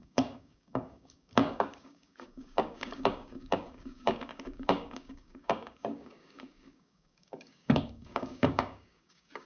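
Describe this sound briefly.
Steel parts of a Volkswagen Beetle pedal cluster (pedals, cross shaft, small clips) clicking and knocking as they are handled and fitted together on a workbench.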